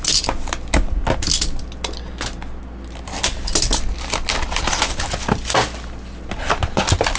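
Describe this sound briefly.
Trading card packaging being torn open and crinkled: a run of irregular rips and crackles, with cards being handled.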